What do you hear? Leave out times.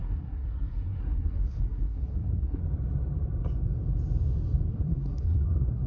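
Steady low rumble inside a moving car: engine and tyres running over a snow-covered road.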